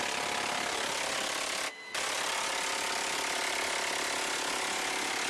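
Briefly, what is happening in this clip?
Helicopter door-mounted 7.62 mm minigun firing long continuous bursts.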